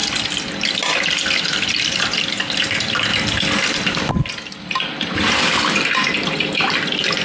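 Fish broth pouring from a pot through a wire-mesh strainer into a steel bowl: a steady splashing trickle with small clinks, and a single sharp click about halfway through.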